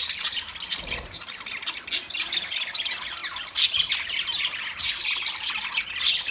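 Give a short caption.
A flock of budgerigars chattering: many birds chirping at once in a dense, unbroken stream of short high calls.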